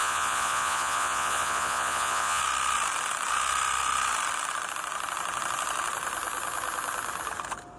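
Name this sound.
engine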